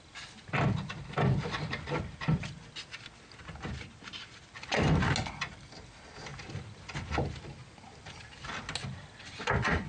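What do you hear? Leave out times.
Irregular metal knocks, clunks and scrapes as a Classic Mini's rear radius arm is worked by hand and pulled free of the subframe.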